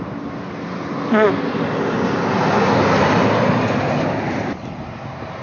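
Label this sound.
semi truck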